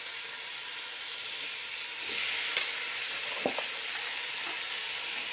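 Marinated beef strips sizzling as they go into hot oil with softened onions in a frying pan. The sizzle grows louder about two seconds in as more meat is added, with a few short knocks.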